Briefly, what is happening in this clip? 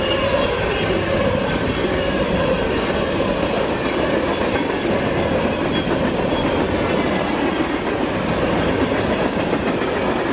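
Freight cars of a CSX mixed freight passing close at speed: a steady, loud noise of steel wheels running on the rails.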